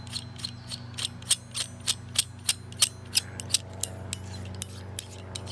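Knurled screw-gate sleeve of a Metolius locking carabiner being twisted round and round by hand, giving sharp metallic clicks about three times a second over a steady low hum. It is the slow, many-turn locking action: about 15 twists to fully lock the gate.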